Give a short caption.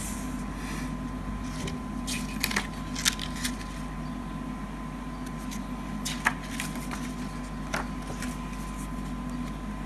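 Scattered light clicks and rustles of a plastic CD jewel case and its paper booklet being handled.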